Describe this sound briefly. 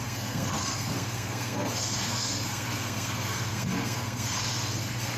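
A steady low machine hum with a rushing noise, broken by several short knocks and clatters.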